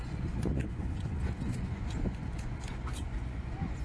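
Mantis shrimp shell crunching and cracking as it is bitten and peeled by hand, a run of irregular sharp clicks over a steady low rumble.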